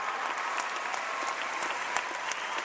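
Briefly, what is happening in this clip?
Audience applauding steadily, a dense mass of clapping with sharp individual claps standing out and a few voices calling out above it.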